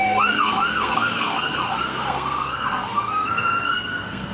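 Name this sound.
siren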